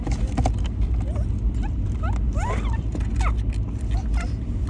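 Short, squeaky, high-pitched vocal glides from a voice sped up into a chipmunk effect, heard every second or so over a steady low rumble of a slow-moving car.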